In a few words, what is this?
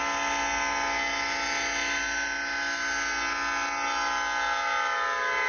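train horn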